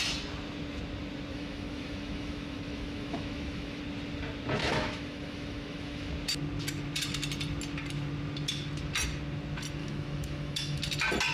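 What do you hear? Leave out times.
Metal clanks and knocks from the door and clamps of a yarn-steaming autoclave being worked, over a steady hum.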